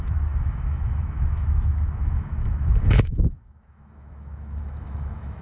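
Wind buffeting an outdoor microphone with a steady low rumble. It peaks in a loud gust a little past halfway, then cuts away suddenly and slowly builds back. A small bird gives two short, high chirps, one near the start and one near the end.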